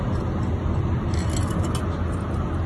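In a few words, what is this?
metal clinks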